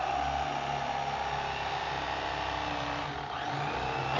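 Corded electric fillet knife running with a steady motor buzz as its reciprocating blades slice a crappie fillet away from the skin. There is a short knock near the end.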